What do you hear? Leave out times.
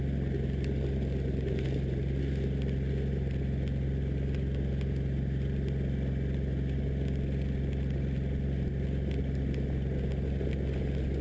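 John Deere Gator 855D's three-cylinder diesel engine running as the vehicle drives, heard close to the front-left wheel.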